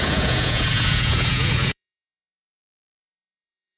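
Aftermarket air suspension on a 2010 Mercedes-Benz C63 AMG dumping air from its bags to lower the car: a loud, steady hiss that stops abruptly about one and a half seconds in.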